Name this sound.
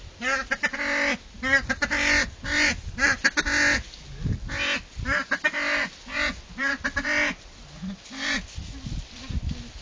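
pheasant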